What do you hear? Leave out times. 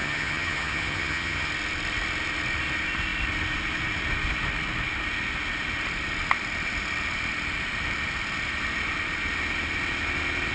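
Honda motor scooter running at a steady cruising speed, its small engine hum under a constant rush of wind and road noise on the microphone.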